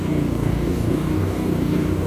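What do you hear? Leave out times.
Small motorcycle engine running steadily as the bike is ridden along a rough dirt trail, its pitch drifting a little with the throttle.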